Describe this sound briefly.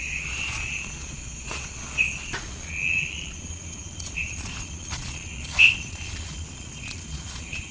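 Night insects, crickets among them, trilling steadily in a high drone.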